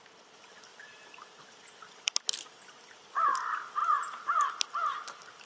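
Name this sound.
crow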